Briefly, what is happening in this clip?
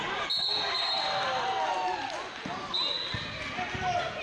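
Basketball bouncing and being dribbled on a hardwood gym floor, with overlapping shouts and chatter from players and spectators in a large gym.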